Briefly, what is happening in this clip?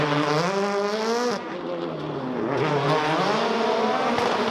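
Hyundai i20 WRC rally car's turbocharged 1.6-litre four-cylinder engine at full attack, its revs climbing and dropping again and again as it accelerates, shifts and brakes through tight corners.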